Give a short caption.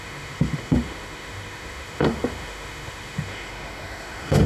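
Clicks and knocks of a plastic tea maker being handled, its lid taken off and set back, over a steady low hiss.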